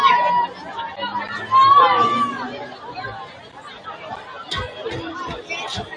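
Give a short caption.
Chatter of many voices from players, coaches and spectators at a football game.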